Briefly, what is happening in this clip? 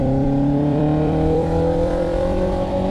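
Honda CB650R's inline-four engine under way on the road.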